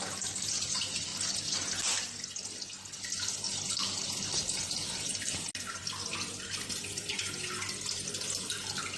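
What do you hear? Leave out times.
Steady trickling of running water, a continuous hiss full of fine splashing ticks.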